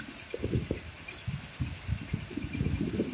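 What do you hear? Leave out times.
Wind buffeting the phone's microphone on a moving boat.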